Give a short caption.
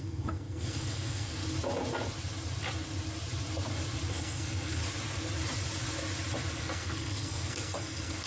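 A steady low hum.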